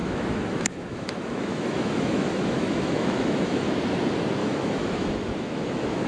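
Steady rushing of flowing creek water, with two sharp clicks about half a second in.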